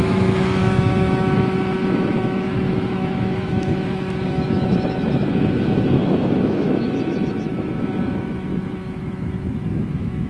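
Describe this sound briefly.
The electric motor and propeller of a quarter-scale RC Piper J-3 Cub tow plane run at full power through an aerotow takeoff and climb.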